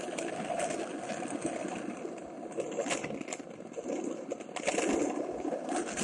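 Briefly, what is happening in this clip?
Skateboard wheels rolling on asphalt.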